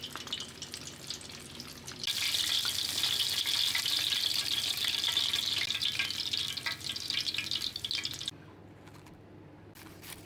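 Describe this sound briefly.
Breaded ham-and-cheese cutlets deep-frying in hot oil.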